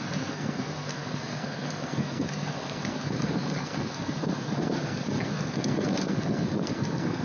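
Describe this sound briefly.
Water spray and splashing on the sea surface beside a pole-and-line tuna boat, a steady rain-like hiss, over the low steady hum of the boat's engine.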